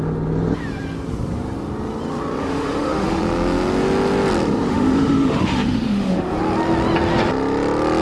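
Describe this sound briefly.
Ram 1500 TRX's 6.2-litre supercharged HEMI V8 revving under hard off-road driving, its pitch climbing and falling again and again as the throttle is worked.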